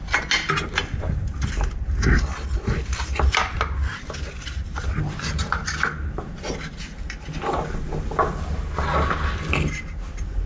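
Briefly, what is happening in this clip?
Scattered clicks, taps and rubbing as a headlight is handled and fitted into a metal headlight bucket on a wooden workbench.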